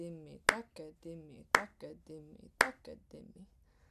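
Konnakol recitation: spoken drum syllables, several to each beat, with a sharp hand clap keeping the beat about once a second, four claps in all.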